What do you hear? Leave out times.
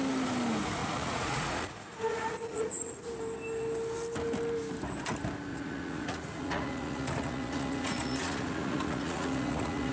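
Garbage truck on a Hino chassis working a rear-load stop.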